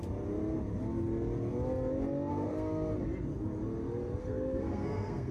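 Lamborghini Aventador S's 6.5-litre V12 accelerating hard, heard from inside the cabin: the engine note rises, drops at an upshift about three and a half seconds in, rises again and drops at another upshift near the end.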